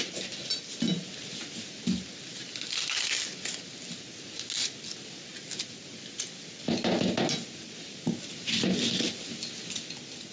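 A chef's knife cuts up an orange bell pepper on a paper-lined cutting board. Scattered crisp crunches from the pepper and knocks of the blade on the board mix with the crinkle of the paper. The loudest cluster comes about seven seconds in, and another near nine seconds.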